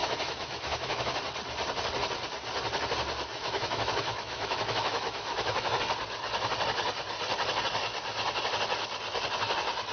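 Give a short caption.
Drilling mud blasting out of the ground under pump pressure where a directional drill bit has broken through the surface: a loud, steady hiss with a fast, fine crackle running through it.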